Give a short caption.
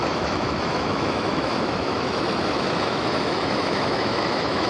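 Gas torch flame hissing steadily against a billiard 8 ball.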